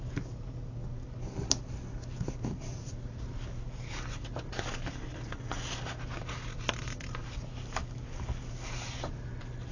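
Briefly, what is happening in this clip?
Paper stickers being peeled from sticker sheets and pressed onto planner pages: scattered faint rustles, crinkles and light taps of paper handling, over a steady low hum.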